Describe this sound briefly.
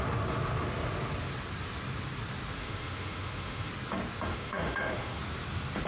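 A frying pan sizzling on a gas burner under a steady hiss, with scattered knocks and clatters from a spatula and utensils against the pan.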